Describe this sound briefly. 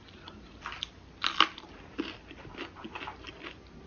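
Close-up crunchy bites and chewing of a green chili pepper: a run of sharp crunches.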